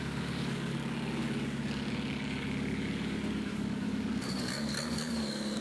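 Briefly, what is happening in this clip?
Modified tractor's engine idling steadily.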